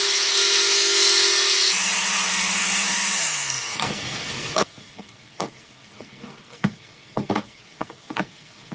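DeWalt jobsite table saw running steadily while the spline slots are cut in the tray's mitred corners, then switched off and winding down with a falling pitch about three and a half seconds in. After it come light clicks and knocks of wood being handled on the saw table, with one sharp click just before the five-second mark.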